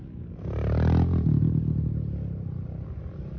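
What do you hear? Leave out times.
Racing quads (sport ATVs) passing close by one after another, their engines revving hard as they accelerate through the turn. There are about five loud passes, two of which cut off suddenly, and between them the engines fade into the distance.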